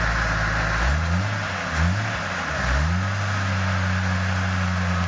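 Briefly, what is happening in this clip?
Off-road Jeep's engine working at low revs as it crawls up a rock ledge.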